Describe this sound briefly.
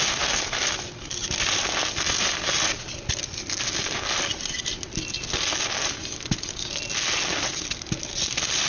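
Hands squeezing and crushing crumbly reformed gym chalk mixed with glitter: a run of separate sharp crunches and crackles.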